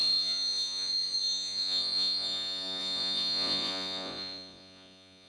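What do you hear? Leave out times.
Steel wheels of a freight train of tank wagons squealing in several shrill pitches over a rolling rumble.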